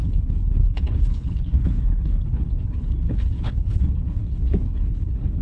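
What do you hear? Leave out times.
Inside a moving car's cabin: a steady low rumble of engine and tyres on a rough, wet road, with scattered small clicks and knocks.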